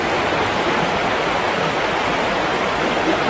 豐原里, Taitung City - irrigation waterways
Farmland irrigation waterways, The sound of water
Zoom H2n MS + XY